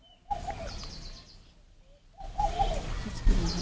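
Birds calling faintly: two short spells of rapid high chirping, each with a lower wavering call, separated by moments of dead silence.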